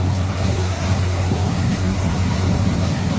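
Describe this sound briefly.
Chevrolet 350 small-block V8 running steadily in the bare chassis.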